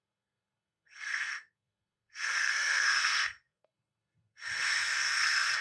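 Three breathy blows across the mouth of a glass test tube, one short and then two longer ones, giving a hiss with no clear whistle. The tube is filled with too much water to sound.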